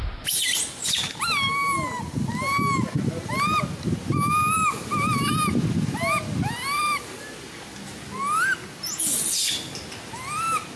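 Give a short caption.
Baby macaque crying for its mother: a long string of short, high calls, each rising and falling, repeated close together with hardly a pause.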